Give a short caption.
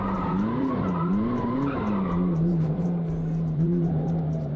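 A car's engine held at high revs while the car does donuts. Its note sags slightly.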